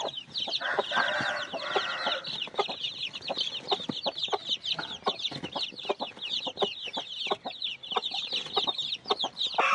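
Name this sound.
chickens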